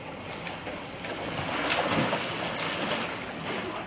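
Swimming-pool water splashing and churning as a child swims, swelling from about a second in to its loudest near the middle.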